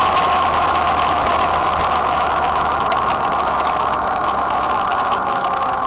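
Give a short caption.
Suzuki Bandit motorcycle's inline-four engine running at road speed, with wind rush over the microphone. The engine note and the overall level fall gradually as the bike slows.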